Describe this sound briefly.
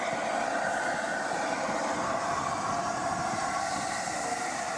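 LNER A4 Pacific steam locomotive rolling slowly past at close range: a steady hiss and rumble with no distinct exhaust beats.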